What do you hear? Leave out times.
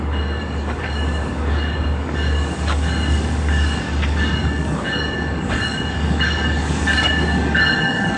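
LIRR diesel push-pull commuter train, a C3 bilevel cab car leading and a DE30AC locomotive at the rear, pulling into the station and stopping.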